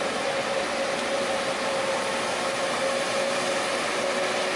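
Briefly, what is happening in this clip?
Heavy diesel farm machinery running under load: a steady mechanical rush with a constant whine on top, slowly growing louder as it draws closer.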